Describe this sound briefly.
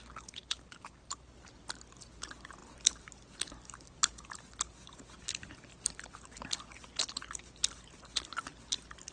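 Gum chewed close to the microphone and snapped.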